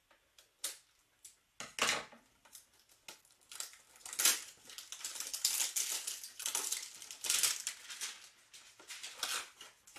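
Foil wrappers of Mosaic football card packs being torn open and crinkled by hand: one sharp crackle about one and a half seconds in, then a dense run of crinkling and rustling for several seconds.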